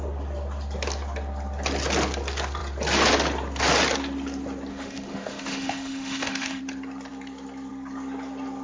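Hydraulic power pack of a vertical PET bottle baler, an electric motor driving the oil pump, running with a steady low hum and a steady higher tone. Three loud rushes of noise come between about one and a half and three and a half seconds in.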